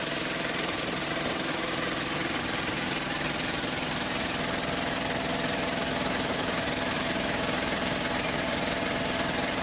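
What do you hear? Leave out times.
Boat engine of a Moken kabang houseboat running steadily, heard on board under the boat's roof.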